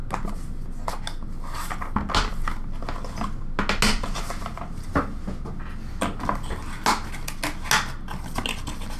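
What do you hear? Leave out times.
Hands unpacking a hockey card box: irregular clicks, taps and light rustles of cardboard packaging and hard plastic card holders being handled and set down.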